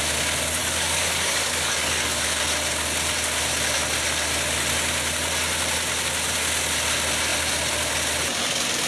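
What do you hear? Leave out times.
Drum wood chipper with a 350 hp IVECO C87 diesel engine running steadily under load while chipping brush and branches.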